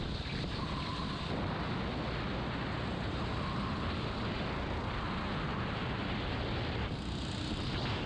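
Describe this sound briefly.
Go-kart engine running continuously, heavily buffeted by wind on the microphone.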